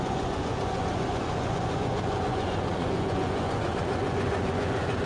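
Diesel locomotive engine running steadily as it pulls a stranded train through floodwater over the track.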